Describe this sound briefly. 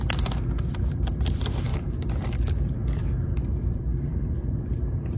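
Foil wrapper of a baseball card pack being torn open and crinkled by hand.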